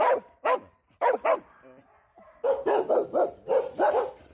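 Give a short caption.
Dogs barking loudly in quick runs of short, sharp barks with brief pauses between them.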